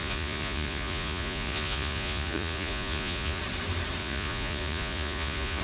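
Chopped onions sizzling gently in butter and olive oil in the pot, a steady soft hiss, with a few faint clicks around two and three seconds in.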